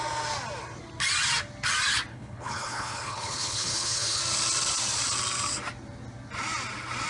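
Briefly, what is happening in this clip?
Huina 580 RC excavator's small electric gear motors whining in repeated stop-start bursts as it tracks forward and swings and lowers its boom and bucket. The pitch shifts with each move.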